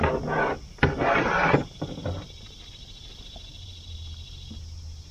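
Two short bursts of rubbing and scraping in the first two seconds as fishing gear is handled and stowed on a plastic fishing kayak, followed by quieter handling.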